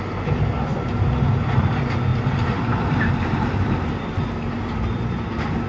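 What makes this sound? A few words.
wheel loader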